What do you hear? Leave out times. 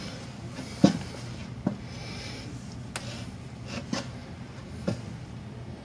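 A wrench working the nut on a truck's upper control arm camber adjustment cam bolt: irregular metallic clicks and knocks with short scraping and rubbing sounds in between, as the nut is loosened and the cam turned.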